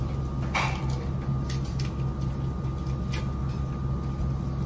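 A few small plastic clicks and taps from modeling-clay pots and lids being handled, the loudest about half a second in, over a steady low hum.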